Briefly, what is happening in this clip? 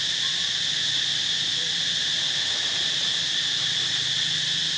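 Steady insect chorus: a continuous high, shrill drone that holds unchanged throughout.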